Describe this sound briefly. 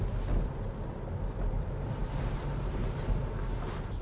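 Steady road and wind noise inside a moving car's cabin, mostly a low rumble.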